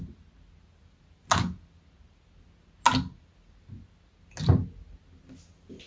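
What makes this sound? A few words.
slime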